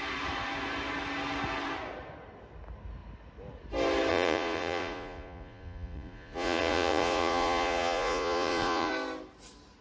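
Air horn of Norfolk Southern locomotive NS 1111 leading a freight train: a long blast, a shorter one, then a long blast of about three seconds, sounded for a grade crossing. The train's low rumble runs underneath.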